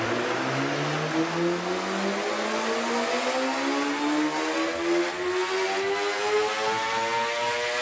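Kawasaki Ninja ZX-6R's inline-four engine on a dyno, pulling a full-throttle run through one gear: its pitch climbs steadily and smoothly from low revs to about 14,000 rpm, levelling off near the end.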